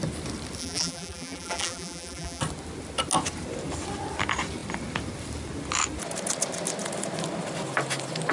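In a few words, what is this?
power tool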